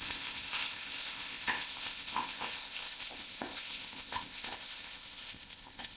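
Onions, garlic, dried red chillies and curry leaves sizzling in hot oil in a small non-stick pan for a tempering, with a steel spatula scraping and tapping against the pan in repeated strokes as it stirs them.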